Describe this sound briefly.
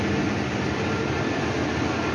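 Steady drone of a running thermic fluid heater plant and its cyclone dust-collection system: fans and motors making a broad rumble with several steady humming tones, unchanging throughout.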